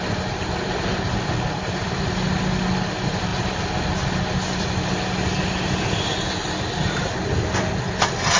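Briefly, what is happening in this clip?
A truck-mounted crane's engine running steadily as it hoists a precast concrete wall panel, a low even drone.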